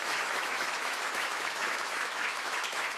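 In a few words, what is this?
applause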